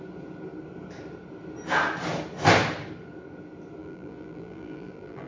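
Three quick knocks of sheet-steel cabinet parts being handled and set against each other, about two seconds in, the last a heavy thump. A steady hum runs underneath.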